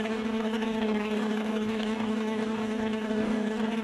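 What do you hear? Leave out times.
Brushless motors of a 250-size FPV quadcopter droning at a steady pitch.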